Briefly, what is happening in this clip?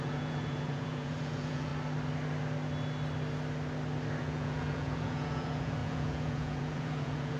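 Hot air rework gun blowing steadily on a phone circuit board to heat the solder while a diode is set in place: a constant hum under an even rush of air.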